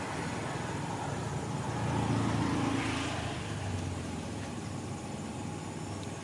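A vehicle passing on a nearby road over steady outdoor background noise, growing louder about two and a half seconds in and then fading away.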